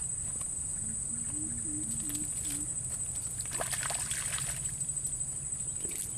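Steady high-pitched drone of insects in swamp grass, with scattered small clicks and a few faint low notes in the first half. About four seconds in there is a brief rustle and slosh of wet grass and mud.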